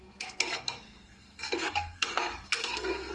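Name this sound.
spatula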